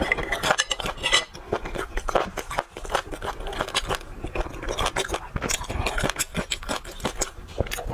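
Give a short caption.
Close-miked eating sounds: wet chewing, smacking and squelching as sauce-coated beef is bitten and pulled apart by hand, a dense run of small clicks throughout.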